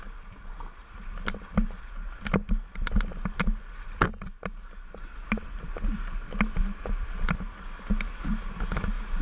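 River rapids rushing around a whitewater kayak as it is paddled down through the white water, with paddle strokes and frequent sharp splashes and knocks against the boat and camera. A short falling groan sounds near the end.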